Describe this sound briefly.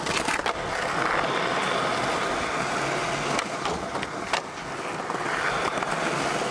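Skateboard wheels rolling on smooth concrete, with several sharp clacks of the board hitting the ground as the skater pops and lands tricks.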